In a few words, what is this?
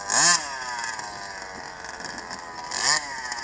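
RC car engine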